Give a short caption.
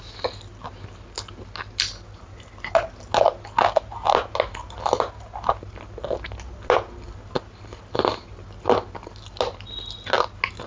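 Close-up biting and chewing of soaked gray clay.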